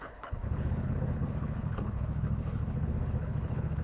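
Honda Rebel 1100's parallel-twin engine firing up about half a second in, then settling straight into a loud, steady idle.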